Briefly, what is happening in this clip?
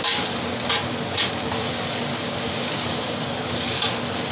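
Ground beef sizzling on a hot cast iron griddle as it is smashed flat with a metal burger press.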